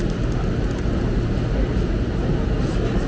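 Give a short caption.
Steady low background rumble, with faint scattered clicks of laptop keys being typed on.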